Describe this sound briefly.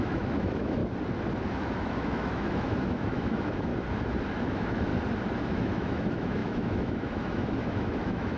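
Steady road noise of a car driving.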